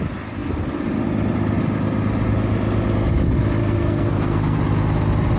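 Cummins diesel engine of a Ford F-750 bucket truck idling steadily, with a brief louder moment a little past halfway.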